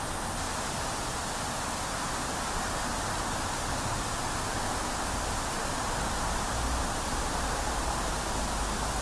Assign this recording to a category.
Soundscapes > Nature